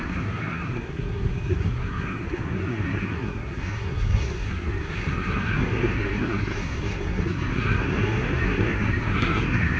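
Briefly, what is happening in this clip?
Wind rushing over the camera microphone during a paraglider flight.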